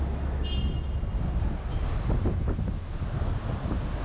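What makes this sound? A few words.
traffic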